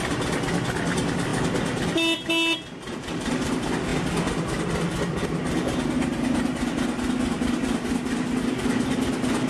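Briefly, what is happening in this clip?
Buell Lightning XB12 STT's 1203 cc air-cooled V-twin running steadily.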